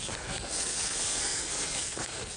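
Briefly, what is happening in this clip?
Water splashing and wet fishing net rustling as the net is hauled and worked at the water's edge, in a series of swishes, with a few short high chirps.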